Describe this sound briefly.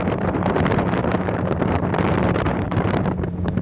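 Speedboat engine running at a steady cruise, its pitch holding even, with wind rushing over the microphone.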